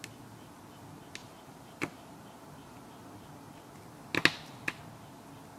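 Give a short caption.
Wood fire in a maple-sap boiling stove crackling.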